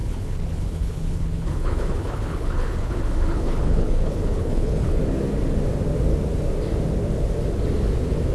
Sachsenhausen-Nord, Frankfurt am Main, Deutschland - Frankfurt, museum, private space
Inside a private flat of the museum in the morning time. The outside slightly windy morning atmosphere filling the silent room. In the distance bathroom noises.
soundmap d - social ambiences and topographic field recordings